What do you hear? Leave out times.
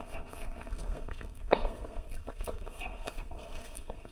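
Close-miked eating: chewing and wet mouth sounds of fufu with slimy ogbono soup and smoked chicken, with sharp clicks every so often.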